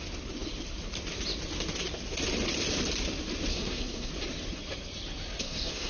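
A flock of feral pigeons being fed, with a short flurry of flapping wings about two and a half seconds in as birds fly in and land, and scattered light taps and wing clatter around it.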